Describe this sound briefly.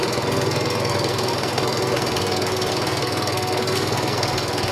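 Farmall 140's four-cylinder gasoline engine idling steadily at low throttle, still cold, so it will not settle into a really low idle yet.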